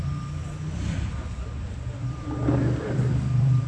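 A vehicle engine running with a steady low hum, with a faint high beep sounding on and off.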